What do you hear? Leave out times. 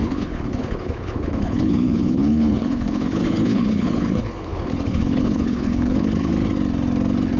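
Dirt bike engine running at low speed, the throttle opened and eased off in short bursts.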